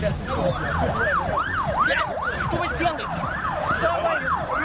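An emergency vehicle's siren in a fast yelp, its pitch rising and falling about two or three times a second, coming in about half a second in. Voices can be heard underneath.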